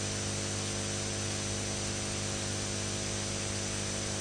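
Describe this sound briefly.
Steady electrical mains hum with a constant hiss and a thin high whine, and nothing else: the empty soundtrack of a silent-film transfer.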